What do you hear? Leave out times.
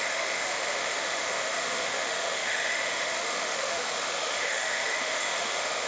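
Handheld hair dryer running steadily, blowing liquid acrylic paint across a canvas in a Dutch pour. The rushing air rises in a few louder, hissier swells as the dryer is moved over the paint.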